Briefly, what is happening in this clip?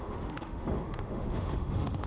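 Wind buffeting the microphone with a heavy rumble, over the wash of storm surf.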